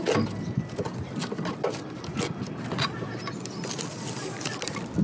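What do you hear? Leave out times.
Self-adhesive roofing tape being handled, its paper backing peeled off and the tape pressed down onto underlay and metal flashing.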